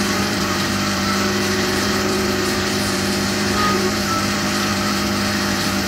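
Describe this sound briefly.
Steady low electrical mains hum.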